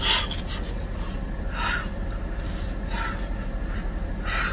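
A woman huffing short breaths out through her mouth, four in a row about a second and a half apart, to cool a mouthful of hot food.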